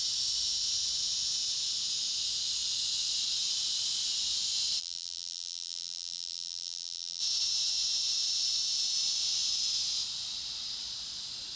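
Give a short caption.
Summer insect chorus.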